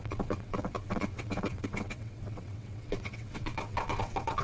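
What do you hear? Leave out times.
A horse galloping, its hooves clattering in quick knocks.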